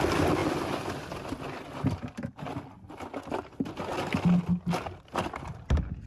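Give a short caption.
Ice cubes poured into a plastic cooler over freshly caught mullet.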